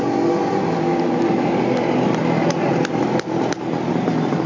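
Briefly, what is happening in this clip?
Irregular light hammer taps on the nails of a bull's hoof shoe, several sharper knocks among them.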